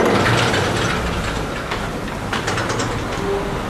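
Chalk tapping and scraping on a blackboard in a run of short irregular clicks, with a cluster of sharper taps a little past halfway, along with a few footsteps.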